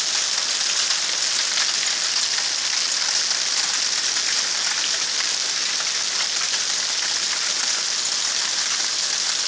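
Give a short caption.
Hailstorm: small hailstones falling steadily and striking grass, a flagstone path and foliage, a dense, continuous hiss of countless tiny impacts.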